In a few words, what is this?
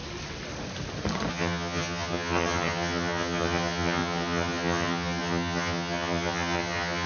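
rain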